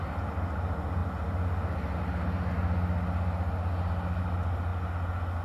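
Low steady rumble of a distant motor vehicle, swelling about halfway through and then fading.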